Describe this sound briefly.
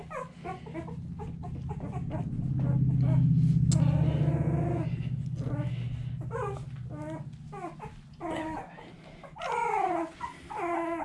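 Two-week-old boxer puppies whimpering and squealing over and over in short, high, wavering cries.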